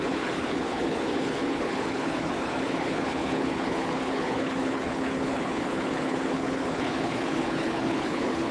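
A ship's emergency diesel generator set running steadily during its weekly test run. The engine gives a loud, unchanging drone with a constant hum.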